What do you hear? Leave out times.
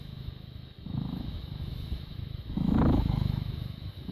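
British Shorthair cat purring close to the microphone.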